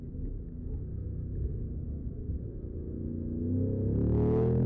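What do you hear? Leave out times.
HSV W427's 7.0-litre LS7 V8, heard from inside the car, pulling hard with revs climbing.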